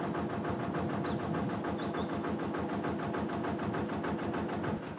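Narrowboat engine running steadily under way with an even, rapid beat, dropping a little in level near the end. A few brief high chirps come through about a second in.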